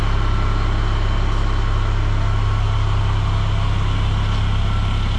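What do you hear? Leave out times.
2003 Seagrave fire engine's diesel engine idling with a steady low drone.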